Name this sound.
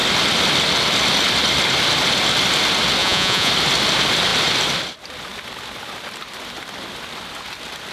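water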